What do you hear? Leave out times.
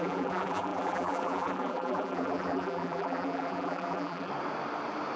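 Car traffic driving across a steel-grate bridge deck.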